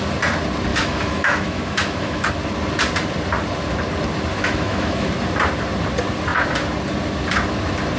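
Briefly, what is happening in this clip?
Indesit IDC8T3 condenser tumble dryer running: a steady motor and drum hum, with irregular sharp clicks and knocks from the clothes tumbling in the turning drum.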